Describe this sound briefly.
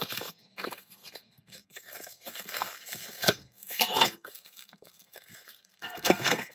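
Cardboard shipping carton being slit open with a utility knife and its flaps and packing pulled about, in irregular bursts of scraping and tearing.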